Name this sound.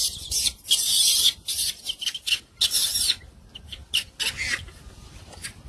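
monkey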